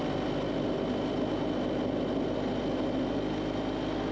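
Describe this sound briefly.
BMW GS Adventure motorcycle engine running steadily at road speed, its pitch shifting slightly, with wind and road noise on the microphone.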